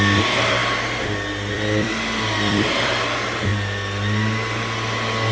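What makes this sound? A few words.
vacuum cleaner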